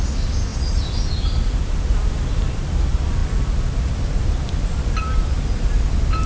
Le vieux fort de lîle Chausey face à la mer, Granville, France - 010 AMB ILE CHAUSEY MER CALME MAT DE BATEAU EN METAL OISEAUX GOELANDS INSECTES AVION MIX PRE 6 HAUN MBP 603 CARDIO ORTF -42LUFS